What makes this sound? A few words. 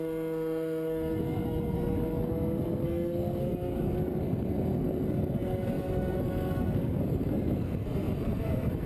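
moped engine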